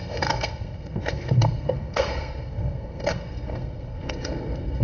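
Avery gloss black vinyl wrap film crackling and clicking as it is pulled and pressed down over a grille with a squeegee: scattered sharp clicks and crinkles, the loudest about two seconds in.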